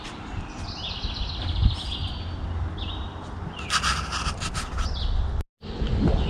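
Wild songbirds singing and calling in short high phrases, several repeated, with a rapid rattling call about three and a half seconds in and a low rumble underneath. The sound cuts out completely for a moment about five and a half seconds in.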